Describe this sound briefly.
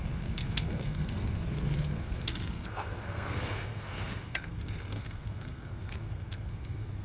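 Light clicks and small rattles from a winter fishing rod and its tackle being handled over an ice hole.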